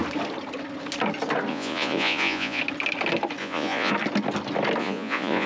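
Irregular knocking and clattering of a wire-hoop crab net against an aluminium boat and a plastic tub as blue swimmer crabs are shaken out of it, over a steady low hum.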